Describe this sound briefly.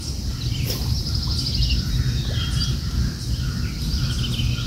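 Outdoor birdsong: many short high chirps with a couple of brief trills, over a steady low rumble.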